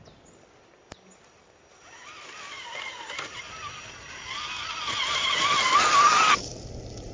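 Whine of a Vaterra Twin Hammers RC crawler's electric motor and drivetrain, its pitch wavering with the throttle and growing louder, then cutting off suddenly about two-thirds of the way in. A few faint bird chirps come before it.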